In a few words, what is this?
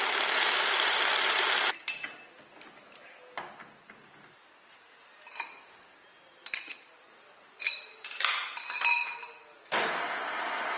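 machine tools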